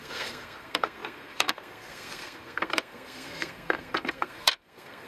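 A series of irregular clicks and light knocks over a steady background hiss, with a sudden brief drop in sound near the end.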